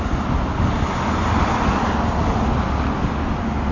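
Canadair CL-215T/415 water bomber's twin turboprop engines droning as it passes low overhead, swelling a little about halfway through. Wind rumbles on the microphone underneath.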